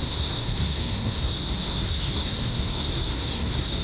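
Wind rumbling on the microphone under a steady, high-pitched insect drone, likely cicadas or crickets in the trees.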